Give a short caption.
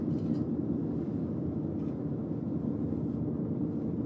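Running noise inside a KiHa 40 diesel railcar travelling at about 45 km/h: the steady rumble of wheels on rail under the diesel engine's drone.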